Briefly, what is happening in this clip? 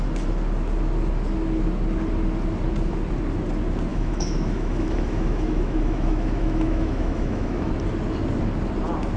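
Airport terminal ambience heard while walking: a steady low hum with a murmur of distant voices.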